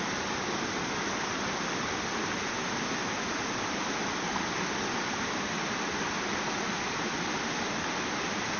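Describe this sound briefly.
Small waterfall cascading over rock slabs into a shallow pool: a steady, unbroken rush of water.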